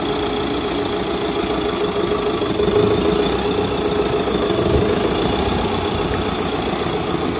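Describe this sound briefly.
Elddis CV20 campervan's engine running as the van pulls out of a driveway and drives slowly away along a wet road.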